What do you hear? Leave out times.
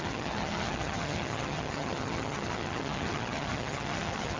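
Loud, steady rushing of a waterfall close by, an even wash of falling water.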